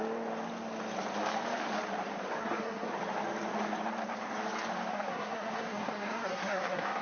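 Engines of several Street Stock sedans racing on a dirt oval, with several engine notes rising and falling together as the cars accelerate and lift.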